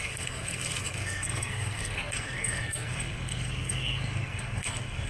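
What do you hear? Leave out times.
Handheld scissors snipping flower stems.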